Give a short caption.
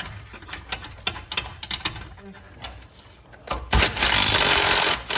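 Hands working metal parts and the drive belt under a lawn tractor: scattered light clicks and knocks.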